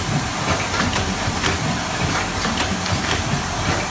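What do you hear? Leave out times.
Automatic triangle nylon mesh tea bag packing machine running continuously: a dense clatter of mechanical clicks over a steady hiss.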